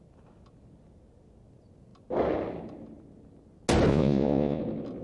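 Two rifle shots about a second and a half apart, the second much louder and sharper, each dying away over a second or more. The louder one is the Howa 1500 in 6.5 PRC, fitted with a Thunder Beast muzzle brake, fired from the bench.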